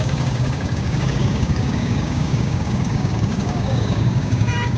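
Royal Enfield Bullet single-cylinder motorcycle engine running with a steady low engine note, over road noise.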